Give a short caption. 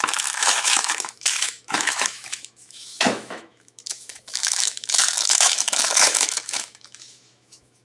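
Upper Deck SP Authentic hockey card box and packs being torn open.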